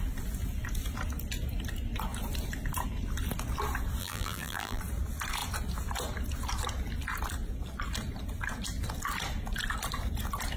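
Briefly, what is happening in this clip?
Small wet splashes, drips and clicks of soapy water in a sink basin as hands rub and wash a baby monkey's wet fur, irregular throughout over a steady low hum.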